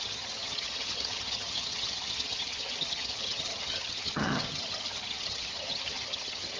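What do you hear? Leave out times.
Tofu cubes frying in hot oil in a pan, a steady sizzle with fine crackling.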